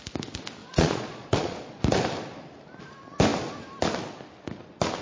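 Fireworks and firecrackers going off: a quick string of small cracks in the first half-second, then about six loud bangs spaced half a second to over a second apart, each trailing off in an echoing tail.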